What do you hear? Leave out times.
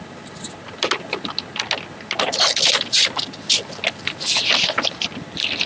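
Newspaper pages rustling and crinkling under hands that turn, fold and smooth them, in quick crisp crackles.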